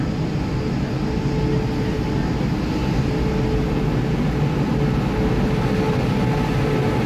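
Taiwan Railway EMU3000 electric multiple unit standing at an underground platform, its equipment giving a steady low hum with a constant mid-pitched tone. The sound grows slightly louder toward the end.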